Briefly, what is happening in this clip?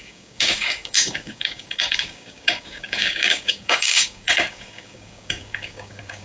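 Small steel bolts being unscrewed with a T-handle Allen key from a motorcycle rear fender and set down one by one on a tabletop: scattered light clicks and taps of metal on metal and on the table.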